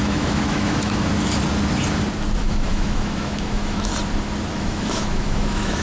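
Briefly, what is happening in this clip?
Steady low hum of urban traffic noise, with scattered sharp clinks of metal utensils against an aluminium pot and bowl.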